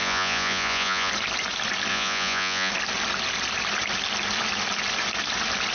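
Thick masala sizzling and bubbling in hot oil in a kadhai, a dense steady crackle of small pops. The oil has separated from the masala, the sign that it is fully fried.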